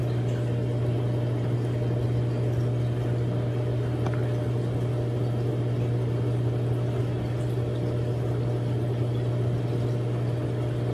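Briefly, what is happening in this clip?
Reef aquarium's water pump running with a steady low hum, over the constant trickle and bubbling of circulating water.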